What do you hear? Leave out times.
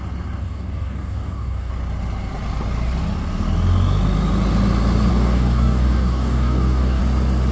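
Loaded log truck's diesel engine idling steadily.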